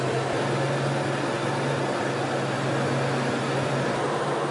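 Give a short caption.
Steady jet aircraft noise heard from inside a cockpit in flight.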